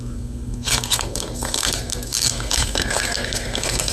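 Foil wrapper of a trading card pack crinkling and tearing as it is pulled open by hand, in irregular crackles that start about a second in.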